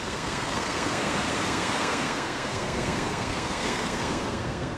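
Surf washing in on a sandy beach: a steady hiss of small breaking waves and foam running up the sand.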